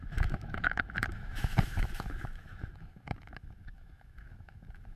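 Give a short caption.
Skis running through deep powder snow: swishing and scraping turns, with wind on the microphone.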